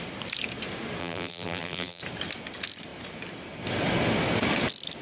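Hand tubing cutter being turned around a copper refrigerant line: a run of short scraping clicks, several a second. A louder low rush lasts about a second from about three and a half seconds in.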